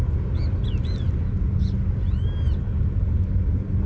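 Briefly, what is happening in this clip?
Steady low outdoor rumble of wind and water.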